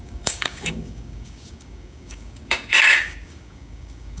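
Hard plastic clicking and clattering as a clear plastic slime container is handled: a few sharp clicks about half a second in, then a louder clatter around three seconds in.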